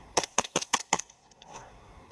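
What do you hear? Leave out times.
Airsoft pistol firing.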